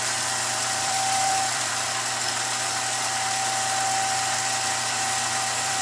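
Cue lathe running steadily with a pool cue shaft turning in it: a motor hum with a thin steady whine and a hiss, while a paper towel is held against the spinning shaft to wipe off a chalk-cleaning solution.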